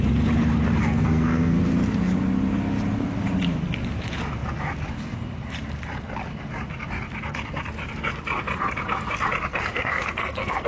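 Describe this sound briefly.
Young brindle bullmastiff panting steadily in quick rhythmic breaths.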